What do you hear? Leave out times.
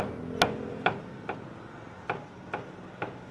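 Cleaver chopping roast pork on a round wooden chopping board.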